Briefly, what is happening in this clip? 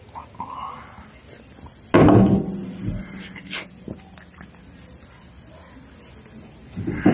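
Someone drinking cola from a glass: faint sips and swallows with small clicks, mostly quiet.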